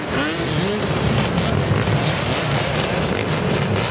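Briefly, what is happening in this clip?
Several dirt bike and ATV engines running close by in a dense din.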